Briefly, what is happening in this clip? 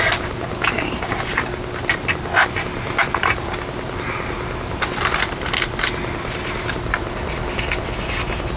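Sliding paper trimmer cutting cardstock: several short scraping swishes of the blade carriage along the rail.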